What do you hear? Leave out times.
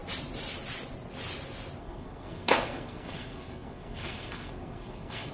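Whiteboard eraser rubbing across the board in short swishing strokes.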